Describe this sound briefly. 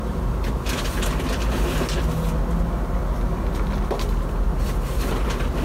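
Crinkling and rustling of a paper compost sack and a thin plastic cup as compost is scooped into the cup by hand.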